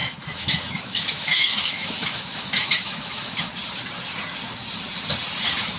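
Light clicks and scratchy scrapes of hands and a small tool handling an opened tablet's circuit board, battery and back cover, a scattering of separate taps with a busier patch of scraping about one and a half seconds in.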